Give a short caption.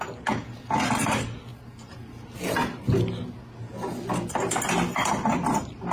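Scattered metal clicks and knocks of hand tools working on the track's idler wheel and tensioner bolt, with a few indistinct voices.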